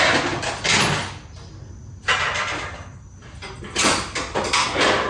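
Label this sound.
screwdriver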